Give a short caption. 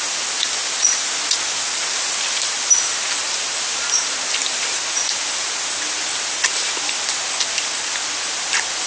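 Forest ambience with birds calling over a steady high hiss.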